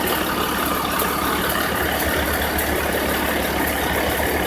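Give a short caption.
Engine of a hydraulic boat-trailer rig idling steadily.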